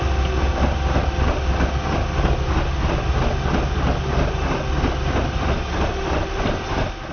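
Mazak Integrex mill-turn broaching (shaping) a square hardy hole: a non-rotating cutting tool is driven in and out in a quick, even rhythm of strokes over a steady machine hum. The sound fades out near the end.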